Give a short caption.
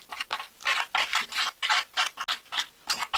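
A plastic card scraping across a rusty steel shovel blade, spreading a grey paste in quick, short, faint strokes.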